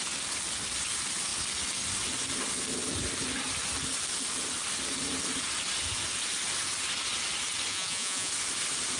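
Burger patties and bacon sizzling on a Blackstone flat-top griddle: a steady frying hiss, with a few faint scrapes of a metal spatula as the patties are flipped.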